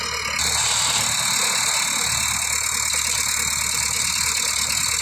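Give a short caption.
JCB 3DX backhoe loader's diesel engine running steadily while the backhoe arm digs and swings soil, its note shifting sharply a few times.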